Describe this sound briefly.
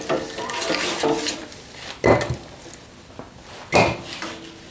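Split firewood knocking and clattering as it is fed into a wood-fired dome oven, with scraping as pieces slide over the hearth. There are about five sharp knocks.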